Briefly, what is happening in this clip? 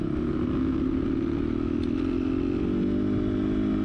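Dual-sport motorcycle engine running under way.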